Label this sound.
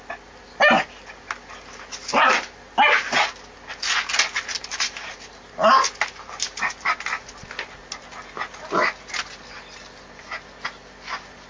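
dog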